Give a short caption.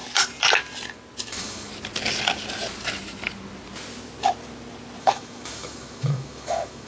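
Sharp clicks and taps, with a stretch of paper rustling, as parchment paper is handled and fitted into a round metal cake pan.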